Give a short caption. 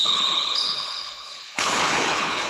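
Badminton rally on an indoor court.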